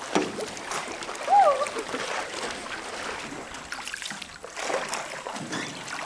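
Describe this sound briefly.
Small hand-rowed boat under way: oars dipping and splashing in the water, with scattered light knocks.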